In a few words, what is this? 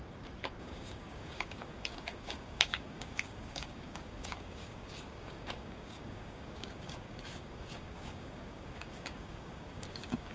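tissue rubbing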